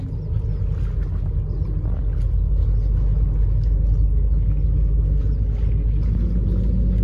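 Low, steady engine drone of a motorboat out on the water.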